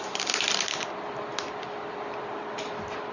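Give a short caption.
Handling noise as beaded jewelry is picked at by hand: a brief rustle.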